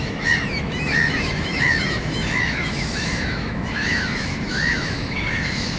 Kumtähden kenttä, Helsinki, Finland - Spring evening seagulls gathering
Seagulls gathering in the park, it is spring time in Helsinki.
Light evening traffic on the background.
Manner-Suomi, Suomi / Finland, 13 April 2021